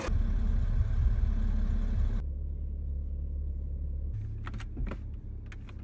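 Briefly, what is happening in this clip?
Car engine started by push button.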